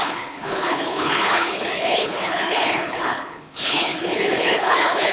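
A large group of children and adults reciting a pledge aloud together in unison, with a brief pause about three seconds in before they go on.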